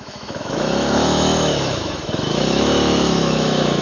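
Benelli TNT 125's single-cylinder engine idling, then revving as the motorcycle pulls away about half a second in. The pitch climbs, drops at a gear change about two seconds in, and climbs again.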